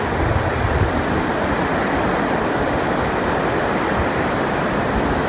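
Steady, even rush of mountain water, a river or waterfall carrying across the valley.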